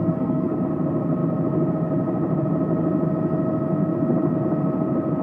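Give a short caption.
Helicopter engine and rotor noise heard from inside the cabin as it comes in to land: a steady, loud drone with a constant high whine over it.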